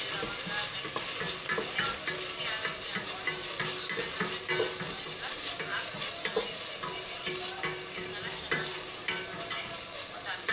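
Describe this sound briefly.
Onion, garlic, ginger and green chili frying with masala in a steel pot, sizzling as a wooden spatula stirs them.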